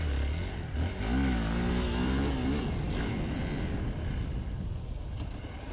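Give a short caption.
Off-road motorcycle engine running as it is ridden over rough dirt, revving up and easing off several times.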